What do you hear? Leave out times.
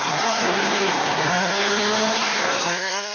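Citroën DS3 WRC rally car's turbocharged four-cylinder engine revving hard, its pitch repeatedly rising and falling.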